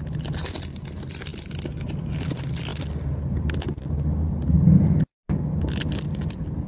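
Crinkling and scraping of a Summer Roll chocolate bar's wrapper being handled, over a steady low rumble of a car. The sound cuts out completely for a moment about five seconds in.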